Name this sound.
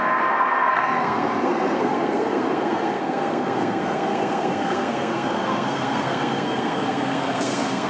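light rail train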